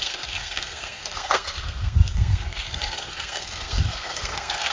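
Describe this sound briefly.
Small battery-powered New Bright 1:16 Forza Camaro RC toy car driving over rough asphalt, its electric motor and plastic tyres faint. Several low rumbles come and go.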